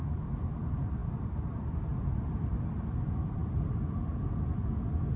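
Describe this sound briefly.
Steady road and tyre rumble inside a vehicle's cabin at highway speed, with a faint steady whine above it.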